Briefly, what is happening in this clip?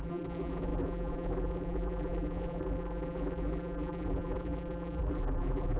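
Jeep Wrangler JKU's 3.6 L Pentastar V6 running through an aFe 3-inch catback exhaust.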